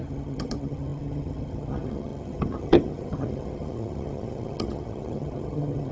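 A few scattered computer mouse clicks over a faint steady hum.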